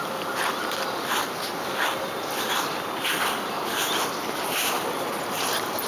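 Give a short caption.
Footsteps on a garden walk.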